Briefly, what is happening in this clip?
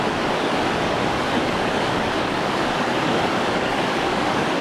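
Small mountain stream running over a rocky bed close by, a steady rush of water.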